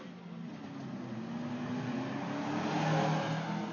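A car driving past at speed under acceleration, its engine and exhaust growing louder to a peak about three seconds in, then starting to fade as it moves away.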